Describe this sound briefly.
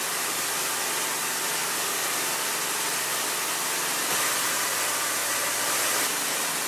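Arresting-system engine running and revving.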